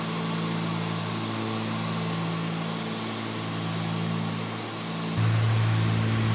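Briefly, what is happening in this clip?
Steady cabin drone of a Cessna 310's two six-cylinder piston engines and propellers in cruise.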